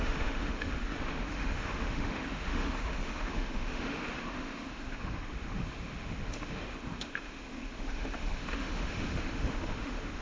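Specialized Status 140 mountain bike's tyres rolling and crunching over a loose dirt and gravel trail on a descent, with steady wind noise on the microphone. A few sharp clicks and rattles come from the bike over the rough ground.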